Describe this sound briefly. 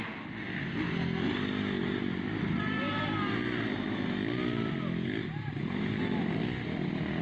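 Several motocross dirt bike engines revving on track, their pitch rising and falling as the riders open and close the throttle, with overlapping engines at different pitches.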